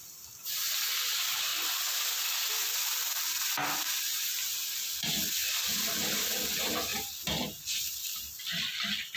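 Water poured onto browned onion masala in a hot kadai, hissing and sizzling loudly about half a second in. From about halfway on, a metal slotted spoon scrapes and stirs around the pan in repeated strokes as the sizzle dies down.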